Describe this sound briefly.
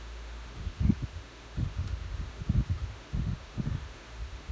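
Irregular low rumbling thumps and buffeting on the microphone over a steady low hum, with no clear event standing out.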